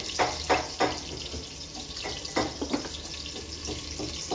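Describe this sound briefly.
Kitchen cooking sounds: a steady hiss with frequent irregular knocks and scrapes of a utensil against a cooking pot.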